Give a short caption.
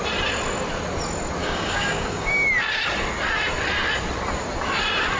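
Birds calling over steady outdoor background noise.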